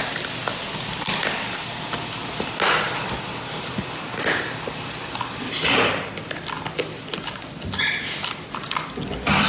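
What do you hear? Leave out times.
A dog gnawing a hard chew bone: irregular crunching and sharp cracks.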